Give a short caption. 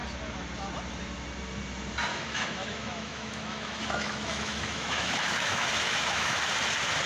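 Doosan wheeled excavator's diesel engine running, its engine note shifting, with the travel alarm beeping at a steady repeating rate as the machine drives.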